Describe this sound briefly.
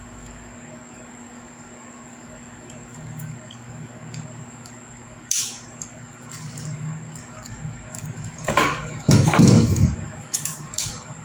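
Handling noise from a small plastic selfie-stick remote being turned over and prodded in the fingers: scattered light clicks.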